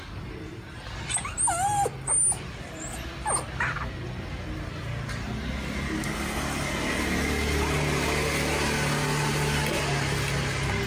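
Puppy whimpering in a few short, high, wavering squeaks in the first half. Later a low rumble swells and fades behind it, and a short clatter comes near the end.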